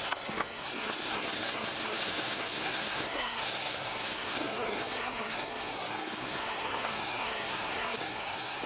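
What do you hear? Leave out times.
Steady rushing of water from a creek cascading through a rocky gorge, even and unbroken.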